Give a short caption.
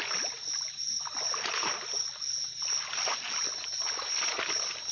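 A person wading through swamp water.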